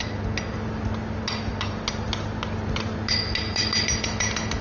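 A spoon clinking and scraping against a small ceramic bowl while scooping out starch, a string of light clinks that come more often in the second half.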